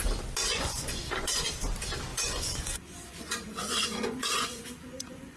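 Metal spatula scraping and stirring flattened rice (chuda) as it roasts in a steel kadai, in repeated short scrapes against the pan's metal.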